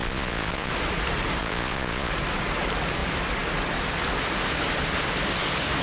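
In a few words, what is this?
ocean waves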